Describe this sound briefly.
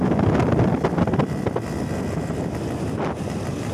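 Rushing wind buffeting the microphone of a moving motor scooter, over the steady running of small scooter engines.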